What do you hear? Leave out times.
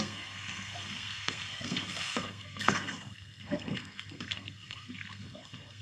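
Sliced beef simmering in a little water in a pan.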